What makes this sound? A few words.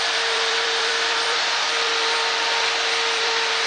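angle grinder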